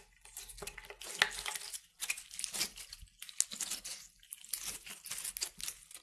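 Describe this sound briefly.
Hands squeezing and kneading slime: wet squelching and crackling in repeated swells.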